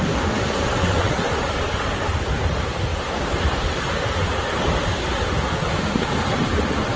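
Ocean surf washing steadily on the shore, with a breeze buffeting the microphone in a low, uneven rumble.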